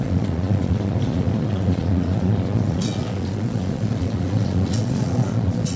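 Onions, garlic and nigella seeds sizzling steadily in hot oil in a steel kadai, stirred with a metal spatula. The spatula scrapes against the pan about three seconds in and twice near the end.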